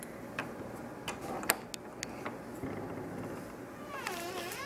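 A wooden door being eased open, with a few sharp clicks and taps, the loudest about halfway through. Near the end comes a short wavering pitched sound that dips and then rises.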